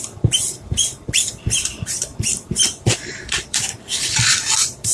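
Small plastic squeegee scraped over a silk-screen transfer to push chalk paste through the mesh: a run of short scraping strokes, about two a second, with longer strokes near the end.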